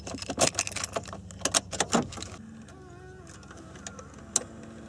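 Car keys jangling and clicking as the key is turned in the ignition lock, a quick run of clicks and rattles over the first two seconds. A single sharp click follows near the end.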